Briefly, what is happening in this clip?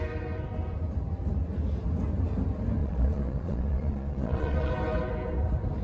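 Multi-tone air horn of a CSX GE freight locomotive sounding a series of loud blasts.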